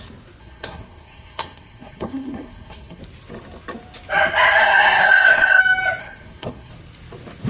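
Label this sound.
rooster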